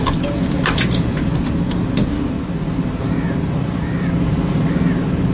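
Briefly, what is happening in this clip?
A soldering iron working the solder joints of a solar panel junction box's diode strips: a few sharp clicks and ticks of the tip against the metal terminals.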